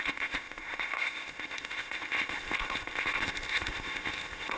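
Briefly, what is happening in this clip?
Mountain bike ridden fast over a dirt jump trail, heard from a camera on the bike or rider: a steady rush of wind on the microphone and tyre noise on dirt, with constant rattles and knocks from the bike and several harder thuds as it lands off jumps and bumps.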